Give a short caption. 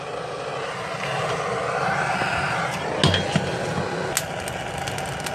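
A few clicks.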